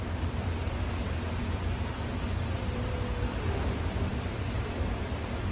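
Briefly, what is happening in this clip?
Steady, featureless background hiss with no distinct sounds in it.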